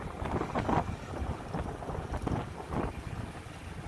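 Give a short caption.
Busy street traffic.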